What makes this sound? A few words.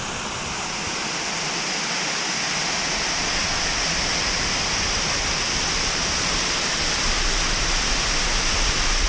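waterfall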